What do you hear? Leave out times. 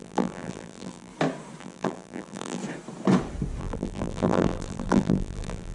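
A car's plastic wheel-well liner being tugged and worked loose by hand.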